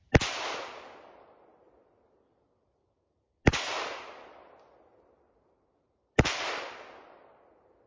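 Three pistol shots from a Kel-Tec PMR-30 .22 Magnum, about three seconds apart, each trailing off in an echo of about a second and a half.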